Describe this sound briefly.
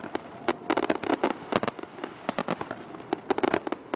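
Aerial fireworks bursting.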